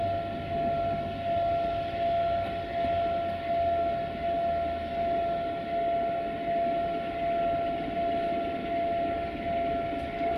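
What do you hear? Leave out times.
Railway locomotive at a station.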